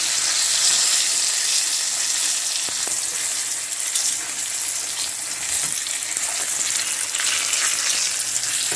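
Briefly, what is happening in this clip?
Split dried salted fish frying in shallow oil in a non-stick pan.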